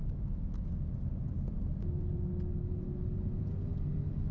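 Steady low rumble of an Airbus A350-900 taxiing, heard inside the cabin, its Rolls-Royce Trent XWB engines at low thrust as it rolls along the taxiway. A faint steady hum joins about two seconds in, with a few light clicks.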